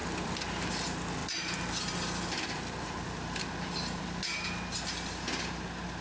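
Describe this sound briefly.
Tractor running while it pulls a plastic tunnel layer, its steady engine noise mixed with continual clattering and knocking from the implement.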